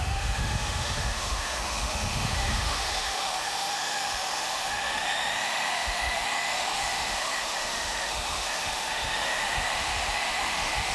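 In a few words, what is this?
belt polisher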